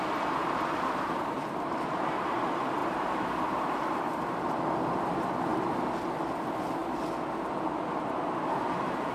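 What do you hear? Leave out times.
Steady road and engine noise of a car cruising on an expressway, heard from inside the cabin by a dashcam.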